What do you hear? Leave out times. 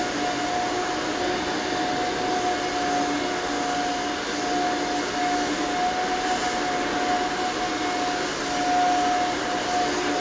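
A steady whirring drone with a constant high hum over it, unchanging throughout and covering any voices from the stage.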